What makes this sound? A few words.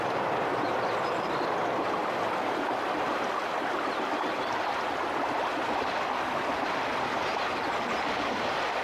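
flowing water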